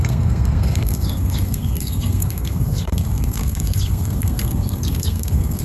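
Wood campfire burning, with scattered small crackles and pops over a steady low rumble.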